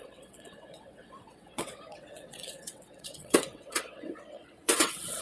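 A metal skimmer clinks and scrapes against an iron kadhai and a steel strainer bowl, four sharp strikes in all, the loudest about halfway and a second later. Under them, pakoras crackle as they fry in hot oil.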